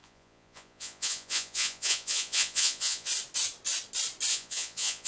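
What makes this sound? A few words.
aerosol spray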